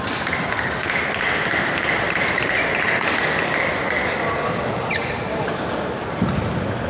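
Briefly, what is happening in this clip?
Badminton rally.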